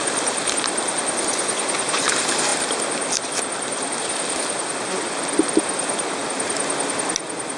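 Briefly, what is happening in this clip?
Many dung beetles flying in to fresh dung, their wings making a steady, finely pulsing buzz much like bumblebees. A few sharp clicks stand out over it.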